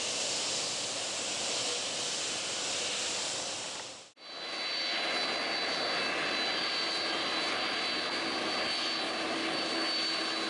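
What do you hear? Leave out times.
Airbus A330-200 jet airliner's engines running, a loud steady roar.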